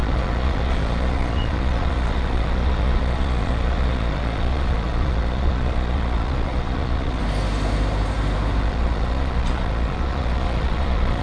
Soundscapes > Urban
Exterior ambience of a work building. Birds around. Recorded from the balcony at the 5th floor of the Gran Hotel in Peñíscola (Spain), uneven room (not with sea view). Sony PCM-M10 (with Rycote's windfur). ··································································· Ambiente Exterior de una obra. Pájaros piando. Grabado desde el balcón del quinto piso del Gran Hotel de Peñíscola (España), habitación impar (no da al mar). Sony PCM-M10 (con el antiviento de Rycote).